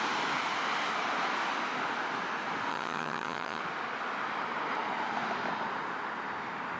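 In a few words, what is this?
jet airliner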